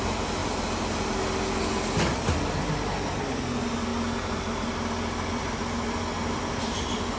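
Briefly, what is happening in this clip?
Diesel engine of a Mack truck-mounted Schwing concrete pump running steadily under load.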